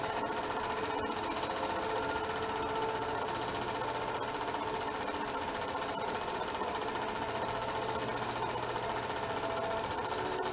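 8mm film projector running: a steady, rapid mechanical clatter from the film-advance mechanism with a continuous hum underneath.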